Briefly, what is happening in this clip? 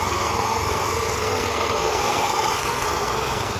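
Engine of a two-wheel walking tractor (power tiller) running steadily under load as it is driven over a thick layer of rice straw.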